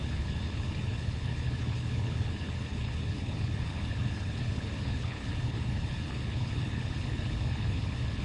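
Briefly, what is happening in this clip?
Avro Lancaster bomber's four Merlin V12 piston engines running together on the ground, a loud steady propeller drone that holds an even pitch and level.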